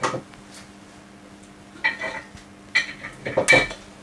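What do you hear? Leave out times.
Metal side cutters being worked on a plastic camera base: a handful of short clatters and clicks.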